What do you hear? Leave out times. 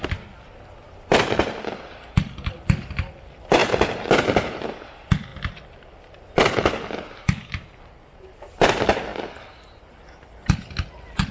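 Hot Fireworks 'Show Starter' 42-shot consumer fireworks cake firing.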